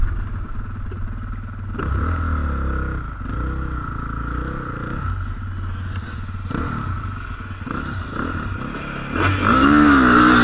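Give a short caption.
Dirt bike engine revving and accelerating in bursts, its pitch climbing and dropping through the gears.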